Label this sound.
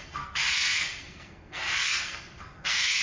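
squeegee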